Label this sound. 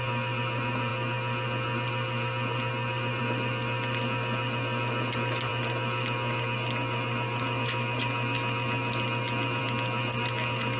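electrical hum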